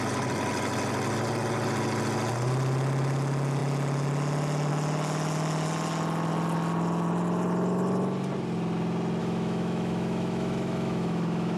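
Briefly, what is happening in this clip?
Turbocharged, LS-swapped 5.3 V8 in a methanol-fuelled Fox Body Mustang, heard driving.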